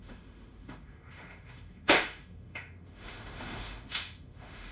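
A sharp, loud clack of a plastic pail and its lid being handled about two seconds in, followed by a softer click, rustling, and another click.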